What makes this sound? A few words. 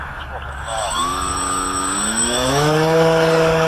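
RC airplane motor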